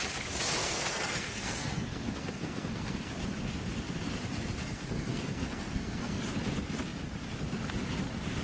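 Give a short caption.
Wind buffeting the microphone on a moving dog sled, a steady noisy rush with a heavy low rumble.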